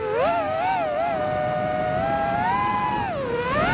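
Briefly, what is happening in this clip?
Quadcopter drone's electric motors whining, the pitch rising and falling constantly with throttle changes.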